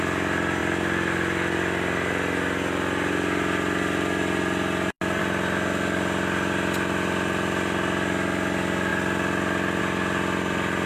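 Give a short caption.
Excavator's diesel engine running steadily.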